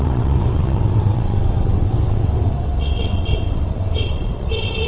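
Scooter engine running steadily with road and traffic rumble while riding. From about three seconds in come several short, high-pitched beeps, the last one longer.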